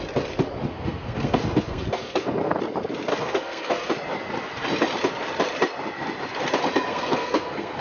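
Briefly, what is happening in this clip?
Passenger coaches of an express train rolling past at speed, their wheels clattering in a steady repeating clickety-clack over the rail joints.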